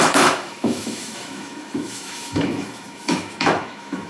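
Hammer knocking on an old panelled wooden door, about seven blows: two quick loud ones at the start, then single, lighter knocks spaced through the rest.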